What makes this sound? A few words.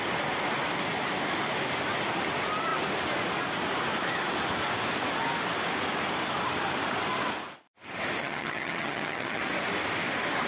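falling water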